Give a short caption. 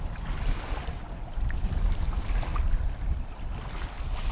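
Wind rumbling on the microphone over the steady wash of small waves lapping a sandy shore.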